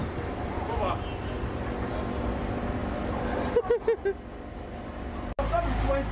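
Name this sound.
goat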